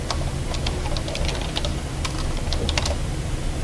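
Computer keyboard typing: a run of irregular, quick keystrokes as a line of code is entered.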